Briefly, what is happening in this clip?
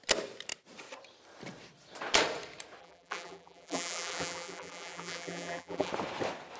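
Hand staple gun firing staples through roof underlay membrane into a purlin.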